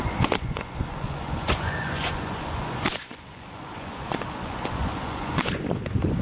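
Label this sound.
whip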